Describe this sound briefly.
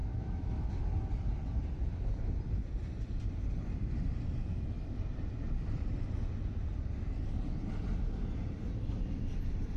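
Freight train of tank cars and covered hoppers rolling past at close range: a steady, loud rumble of steel wheels on the rails.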